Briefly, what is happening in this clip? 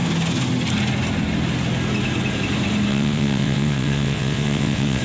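Claas Lexion combine harvesters running while harvesting wheat: a steady engine and threshing drone with a few steady whining tones.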